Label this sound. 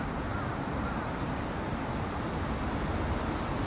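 ambient noise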